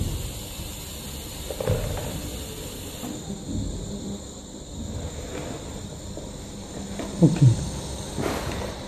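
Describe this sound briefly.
TIG welding arc on a steel pipe joint.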